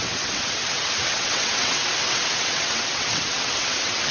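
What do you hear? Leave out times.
Misol-Ha waterfall's water plunging close by into its pool: a steady, loud hiss of falling water and spray, with no change in level.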